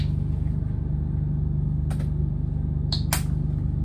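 Steady low machine hum with a few short sharp clicks of items being handled, the two loudest close together about three seconds in.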